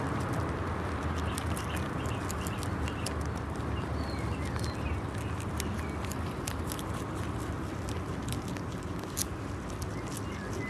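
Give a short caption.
Three lop-eared rabbits nibbling and chewing dandelion flowers and stems: a steady run of small crisp crunches and clicks.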